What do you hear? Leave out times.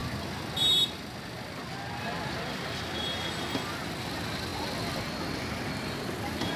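Road traffic around a city bus, with vehicle horns.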